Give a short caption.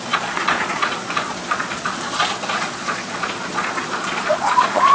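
Light raindrops ticking in a steady patter.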